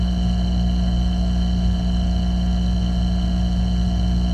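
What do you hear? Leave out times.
Steady motor hum of a reef aquarium's water pumps, heard underwater: a low drone with several constant tones above it, never changing in pitch or level.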